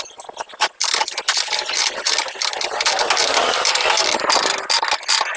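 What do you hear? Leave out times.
Light, irregular clicks and taps of hand tools and small engine parts being handled during scooter engine work.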